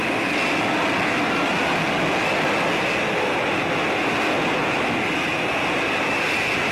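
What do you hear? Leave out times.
F-35B Lightning II hovering in short take-off and vertical landing mode, its F135 jet engine and shaft-driven lift fan giving a steady jet roar.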